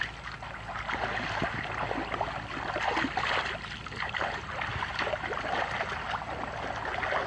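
Shallow muddy water sloshing and splashing irregularly as several people wade through it and reach into it with their hands.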